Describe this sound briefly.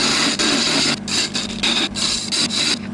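Turning gouge cutting cherry wood spinning on a Record Power wood lathe: a continuous scraping cut, broken by many short gaps, over a steady hum.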